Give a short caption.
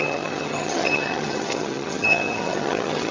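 Handheld barcode scanner beeping as red paper folders are scanned one at a time.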